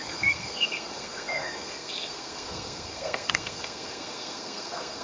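Outdoor countryside ambience: a steady high insect buzz, like crickets or grasshoppers, with a few short bird chirps in the first two seconds and a brief run of clicks about halfway.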